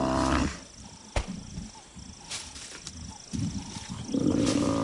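Buffalo bull, pulled down by lions, bellowing in distress: one long low moaning call ending a little under half a second in, and another beginning about four seconds in. A sharp knock and quieter scuffling come between the calls.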